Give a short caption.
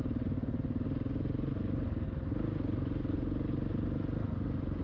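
Enduro motorcycle engine running steadily while riding off-road, with no big revs or stops.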